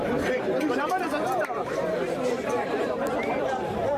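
Chatter of several people talking over one another at once, no single voice standing out.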